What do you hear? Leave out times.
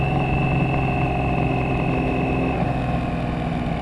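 BMW K1600 GT's inline-six engine running on the track over wind noise.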